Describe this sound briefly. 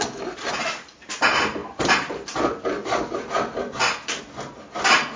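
Hand tools working the willow of a cricket bat.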